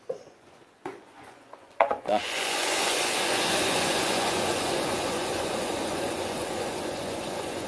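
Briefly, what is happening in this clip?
Sugar syrup poured over a tray of hot, freshly baked baklava, sizzling and bubbling on the pastry.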